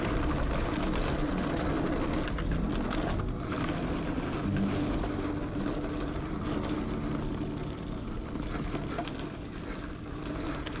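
A gravel bike's tyres rolling fast over packed dirt, with wind rushing over the action camera's microphone. The bike gives sharp knocks and rattles over bumps in the first few seconds, and the noise eases a little after that.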